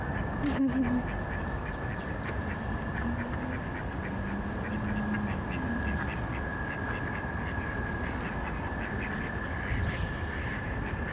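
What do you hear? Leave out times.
Ducks calling.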